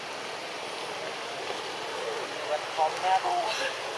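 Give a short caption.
Steady forest background hiss.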